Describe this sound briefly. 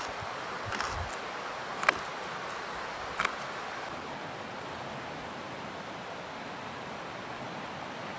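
Knife cutting burdock root on a wooden cutting board.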